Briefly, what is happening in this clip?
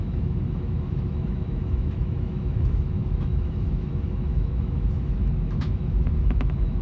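Steady low rumble of an Airbus A320's jet engines at taxi power, heard inside the cabin by the wing.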